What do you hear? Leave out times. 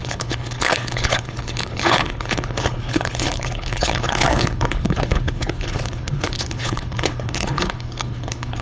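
Foil wrappers of Panini Prizm trading-card packs crinkling and tearing as they are ripped open by hand. Irregular crackles run throughout.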